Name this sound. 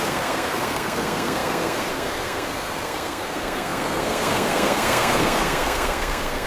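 ocean waves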